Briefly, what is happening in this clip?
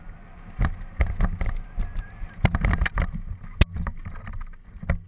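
Mountain bike descending a rocky dirt singletrack at speed: tyres rumbling over dirt and loose stones, with frequent rattles and knocks from the bike as it hits rocks.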